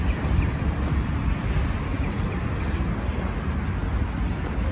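Steady outdoor background noise, a low rumble heavy in the low end, with faint brief high chirps now and then.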